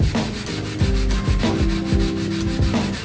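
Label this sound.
steel wool scrubbing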